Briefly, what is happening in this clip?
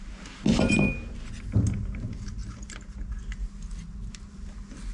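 Tools and small metal parts being handled on a workbench as a turntable's motor assembly is dismantled: scattered small clicks, taps and scrapes.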